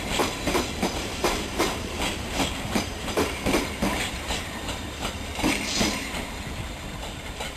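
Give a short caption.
London Underground District line train running along the platform and moving away.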